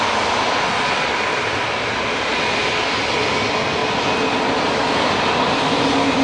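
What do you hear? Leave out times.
Airbus A220-300's Pratt & Whitney PW1500G geared turbofan engines running while the jet taxis: a steady jet whine over rushing engine noise.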